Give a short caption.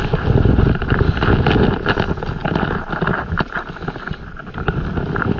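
Close handling noise from a stand-up paddleboard.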